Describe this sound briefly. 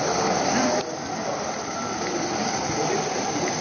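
Live-steam model locomotive running slowly on its track, with a steady hiss of steam.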